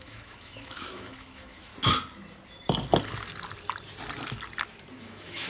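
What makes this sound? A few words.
pouring liquid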